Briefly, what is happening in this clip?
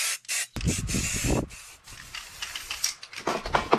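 Aerosol spray-paint can spraying in a quick series of short hisses.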